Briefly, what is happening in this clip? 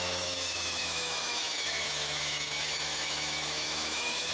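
Band saw running and cutting through a thick wooden plank, its motor hum steady over a continuous sawing noise.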